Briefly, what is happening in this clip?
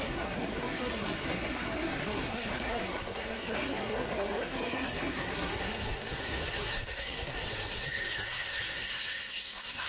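GE C40-9W freight locomotive sounding its air horn: a long blast, a short one.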